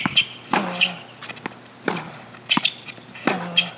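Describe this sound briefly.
Tennis ball being hit back and forth on a hard court.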